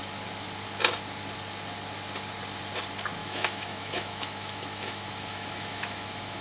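Steady low hum of reef aquarium equipment, with a few scattered sharp clicks, the loudest about a second in.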